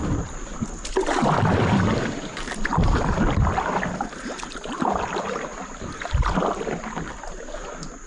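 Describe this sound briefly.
Kayak paddling.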